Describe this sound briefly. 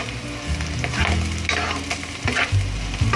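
Diced ham and mushrooms frying in a nonstick wok, stirred with a wooden spatula that scrapes and taps the pan in frequent irregular clicks over a steady sizzle.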